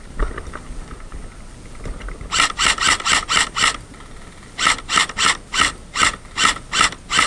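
Airsoft rifle firing single shots in quick succession: a string of six, a pause of about a second, then eight more at about three a second.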